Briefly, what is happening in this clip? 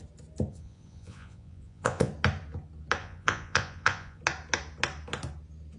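Silicone pop-it fidget toy having its bubbles pressed in one after another by a fingertip: a run of about seven soft pops, a short pause.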